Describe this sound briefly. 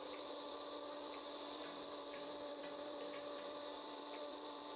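Electric hand mixer running at one steady speed, its motor giving a constant whine as the beaters whip egg whites and cream of tartar into meringue.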